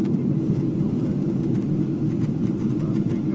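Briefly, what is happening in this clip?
Steady, loud cabin noise of a Boeing 777-300ER climbing through cloud just after takeoff: its GE90 jet engines and the rushing air, heard from a window seat inside the cabin.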